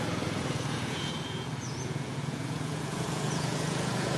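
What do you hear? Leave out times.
Outdoor background noise: a steady low hum and rumble.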